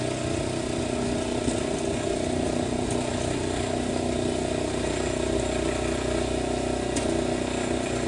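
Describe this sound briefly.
An engine or motor running steadily at an even speed, a constant hum with fixed tones and no change in pitch.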